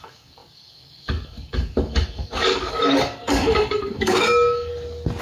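Cylinder head of a Lister three-cylinder diesel engine being worked loose and pulled off: a run of metal clanks and knocks starting a little over a second in, the loudest near the middle, with a ringing metallic note after a hard knock near the end.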